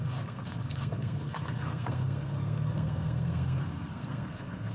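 Large kitchen knife cutting and shaving the rough skin off a taro corm: short, irregular scraping strokes, the sharpest about a second in, over a low steady hum.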